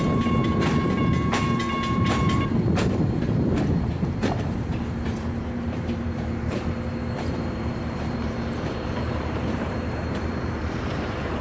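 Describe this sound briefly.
Passenger train cars rolling past on jointed rail, the wheels clicking over the rail joints.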